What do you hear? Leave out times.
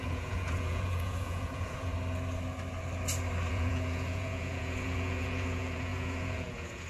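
Loaded Ashok Leyland tipper lorry's diesel engine running steadily as the truck drives past and pulls away, its engine note shifting a few times.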